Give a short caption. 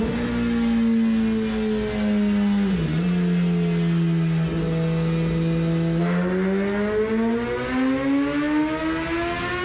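Suzuki GSX-R1000R inline-four sport bike engine running on a chassis dyno.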